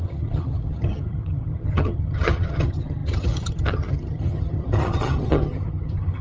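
A person biting into and chewing a breaded chicken sandwich, with scattered short crackles and rustles over a steady low hum.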